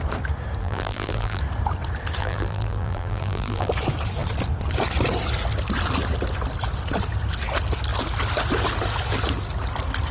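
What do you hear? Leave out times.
Water sloshing and splashing irregularly as someone wades through a shallow rocky creek.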